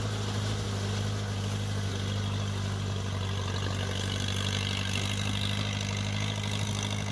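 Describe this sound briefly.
Kubota 1501 tractor with a swapped-in engine running steadily as it works a flooded rice paddy, a steady low diesel drone that grows a little louder as the tractor comes closer.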